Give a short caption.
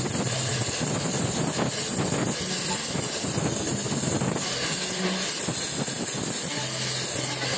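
Gas welding torch flame hissing steadily as it heats an aluminium crankcase casting while filler rod is melted in.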